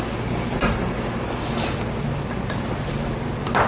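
Wire whisk stirring thick batter in a stainless steel bowl, mostly faint, with a few light ticks of the wires against the bowl. The sharpest tick comes a little under a second in.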